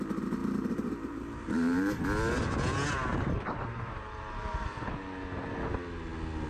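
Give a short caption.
Dirt bike engine under way, its pitch rising and dropping back over and over as the throttle is worked and gears change.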